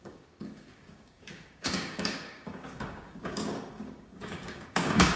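A door being moved in a small bathroom: a rushing scrape with a rattle about one and a half seconds in and a louder one about four and a half seconds in, each fading over a second, with scattered light clicks.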